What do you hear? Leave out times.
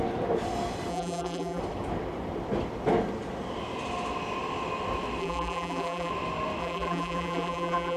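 JR East E131-1000 series electric train running.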